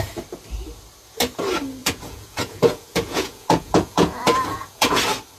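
Irregular knocks and clatter, with a few brief pitched sounds in between.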